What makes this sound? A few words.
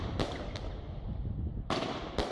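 firework cake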